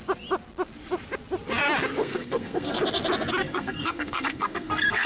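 African penguins calling: a rapid run of short, bleating calls, with a longer drawn-out call about a second in and wavering higher calls near the end.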